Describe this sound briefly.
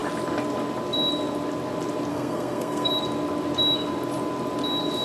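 Induction hob under a stainless-steel pot of boiling soup, just turned down to low heat: a steady electrical hum over the soup's bubbling.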